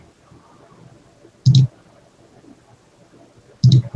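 Two quick double clicks of a computer mouse, about two seconds apart, against near silence.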